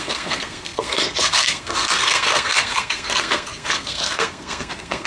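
Scissors cutting through paper: a run of faint, irregular snips with paper rustling between them.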